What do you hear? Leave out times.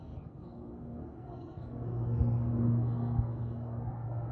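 Twin-engine turboprop airliner climbing out overhead.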